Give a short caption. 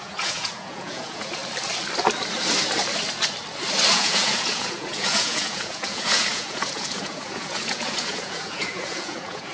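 Long-tailed macaque biting and chewing ripe mango flesh close to the microphone, making irregular wet squelching and slurping sounds.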